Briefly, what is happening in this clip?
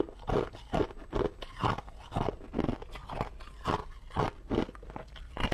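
Hard ice being bitten and chewed right next to a clip-on microphone: sharp crunches following one after another.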